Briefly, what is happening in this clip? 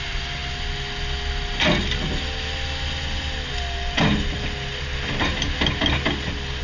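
Cat 289D compact track loader's diesel engine running.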